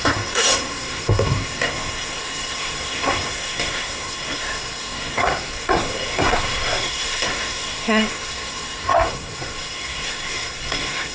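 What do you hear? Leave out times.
Shredded chicken, shrimp and onion sizzling in a wok with soy sauce and pepper as a wooden spatula stirs and scrapes them, in frequent short strokes against the pan.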